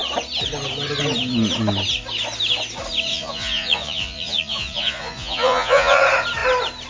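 Chickens clucking and calling over a continuous rapid high peeping, with a louder harsh call about five and a half seconds in.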